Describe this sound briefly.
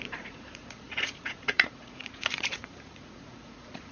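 Plastic snack and tea-sachet wrappers crinkling and rustling as they are handled, with crunchy crumbling of a chocolate oat cookie, in short irregular crackly bursts.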